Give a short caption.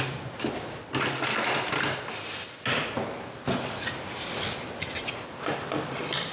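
Hand weaving on a wooden table loom: rag weft strips rubbing and swishing against the warp threads as they are laid in, with several sharp wooden knocks from the loom.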